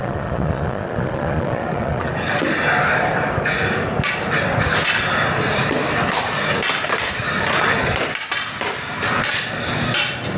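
Combat lightsaber blades striking each other in sparring: a quick, irregular series of sharp clacks starting about two seconds in, over steady outdoor background noise.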